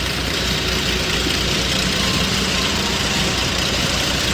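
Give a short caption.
A JCB tracked excavator's diesel engine running steadily with a low, even throb.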